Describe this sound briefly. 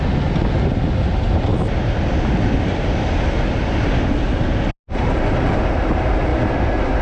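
Wind rushing and buffeting over the microphone held out of a moving van's open window, with steady road rumble underneath.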